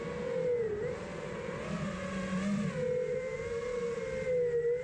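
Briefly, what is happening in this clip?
iFlight Nazgul Evoque F5 five-inch FPV quadcopter's motors and propellers whining, the pitch wavering up and down as the throttle changes through low, twisting flight.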